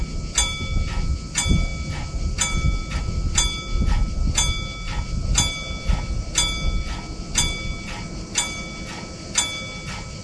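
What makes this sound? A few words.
crossing bell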